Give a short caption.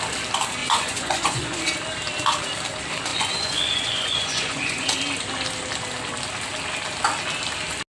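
Thick coconut-milk and chili rendang gravy simmering and sizzling in a wok, with a steady bubbling hiss and frequent short pops.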